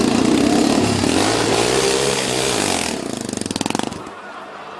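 Off-road motorcycle engine revving hard with the pitch rising and falling, then falling to a rapid, even chugging about three seconds in before dropping away around four seconds in.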